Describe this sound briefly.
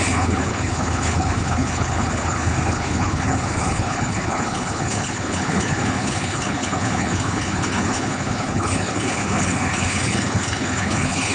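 Diesel truck engine running steadily, powering the hydraulic knuckle-boom crane mounted on the truck while the boom is moved.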